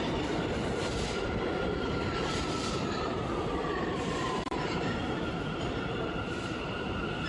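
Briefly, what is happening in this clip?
New York City subway train pulling into an underground station.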